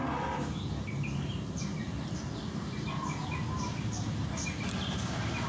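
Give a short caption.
Small birds chirping, short high chirps scattered throughout, over a steady low background hum.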